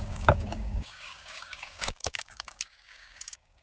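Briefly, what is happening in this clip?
Car tyre rolling over and crushing things: aluminium drink cans and plastic bags of liquid.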